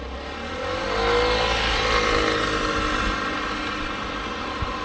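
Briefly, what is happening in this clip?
A motor vehicle passing close by.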